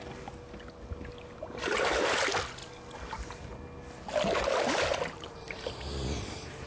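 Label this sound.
water splash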